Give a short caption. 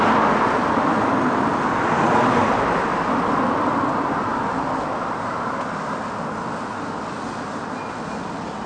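Road traffic passing close by, one vehicle after another, with tyre and engine noise.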